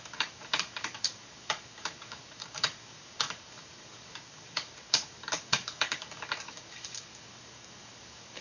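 Irregular sharp plastic clicks and snaps of a Sony VAIO laptop's plastic bottom casing being prised apart by hand along its seam, its clips letting go. The clicks come in quick clusters, thinning out in the second half.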